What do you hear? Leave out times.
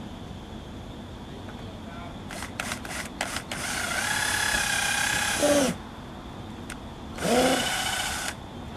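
Cordless drill with a 1/8-inch bit drilling holes into a boat's deck edge: a few light clicks.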